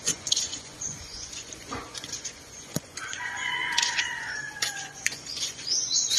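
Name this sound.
rooster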